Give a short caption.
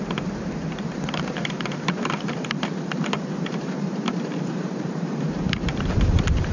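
Steady rain falling.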